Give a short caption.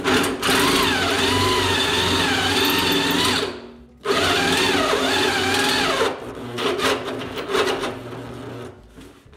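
Handheld electric drill boring through a tractor's steel fender: the motor's whine rises and falls in pitch as the bit bites under load.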